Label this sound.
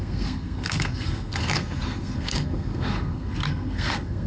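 plastic toys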